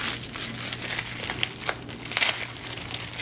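Clear plastic packaging crinkling and crackling in irregular bursts as it is pulled open by hand to free a light bulb.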